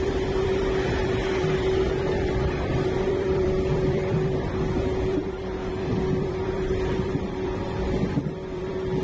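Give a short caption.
JR West 115 series 3000-subseries electric train running at a steady speed, heard inside the car with the windows fully open: a steady whine of one pitch from the motors over a heavy rumble and rushing air.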